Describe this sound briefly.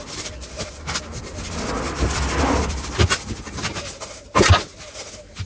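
Handling sounds on a wooden workbench.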